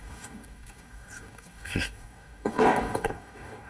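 A single sharp metallic clink of a metal hand tool with a brief ring, about three-quarters of the way through, followed by a couple of light ticks; before it, only faint handling of cotton in the seam.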